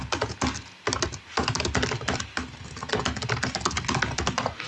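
Typing on a computer keyboard: quick, irregular key clicks as a short message is typed, with a brief pause about a second in.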